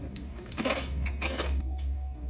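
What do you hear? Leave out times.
A person chewing a crisp Japanese snack close to the microphone.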